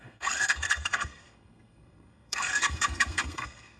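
Electric starter of a YCF Pilot 150e's single-cylinder four-stroke engine cranking it twice, about a second each time, with a whine and quick compression pulses. The engine does not catch and run either time.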